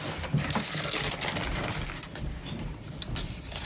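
Wax paper crinkling and planner pages rustling as they are handled, with a scatter of light clicks and taps.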